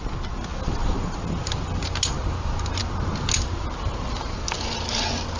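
Via ferrata carabiners clinking against the steel safety cable and iron rungs. Scattered sharp metal clicks, the loudest about two seconds in and again about a second later, over a steady low rumble on the body-worn camera's microphone.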